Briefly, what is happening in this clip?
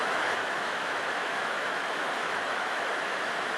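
Steady rain falling, an even hiss that steps slightly louder or softer a few times.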